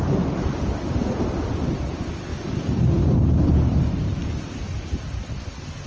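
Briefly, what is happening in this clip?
Steady rain hiss.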